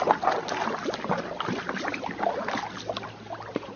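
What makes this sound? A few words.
canoe paddling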